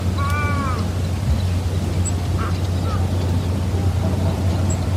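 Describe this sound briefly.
A crow cawing.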